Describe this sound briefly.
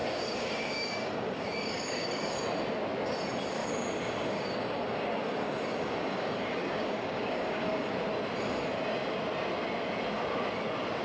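Freight train of autorack cars rolling across a steel truss bridge: a steady, loud rumble and rattle of wheels on rail.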